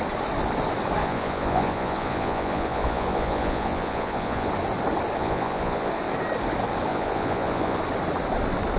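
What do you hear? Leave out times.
Tall, narrow waterfall, about 100 m high, falling into a rocky pool: a steady hiss of falling and splashing water.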